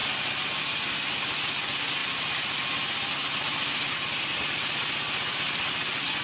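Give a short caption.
Large band saw running while a wooden slab is fed through its blade: a steady, loud machine hum with a dense hiss of cutting.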